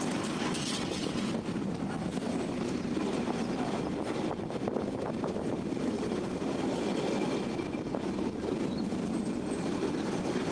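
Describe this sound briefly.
Intermodal container freight train passing close by, its wagon wheels making a steady loud rumble and clatter on the rails.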